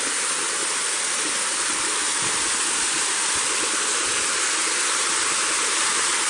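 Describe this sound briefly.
Waterfall pouring down a rock face into a pool: a steady, even wash of falling water.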